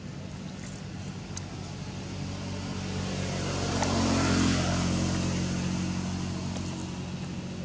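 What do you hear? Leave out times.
A motor vehicle passing by.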